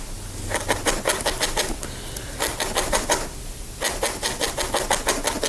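A barbed felting needle stabbing quickly and repeatedly through wool into a foam felting pad, light sharp pokes about five or six a second in runs, with two short pauses, as a wisp of coloured wool is felted onto a small wool piece.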